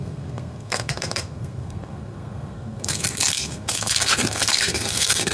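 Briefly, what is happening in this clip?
A coin is dropped into a capsule-toy vending machine and its dial is cranked, with a burst of loud ratcheting clicks and rattling, and a capsule tumbles out. After a pause.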